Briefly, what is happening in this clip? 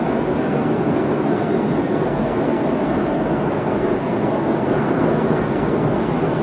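Steady roar of engine and airflow noise inside an Airbus A330 passenger cabin in flight.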